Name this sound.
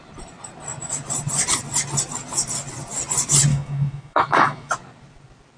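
drawing on paper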